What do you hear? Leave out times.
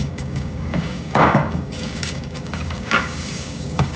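Hands patting and rubbing a dry seasoning rub onto raw beef chuck roasts on an aluminium sheet pan.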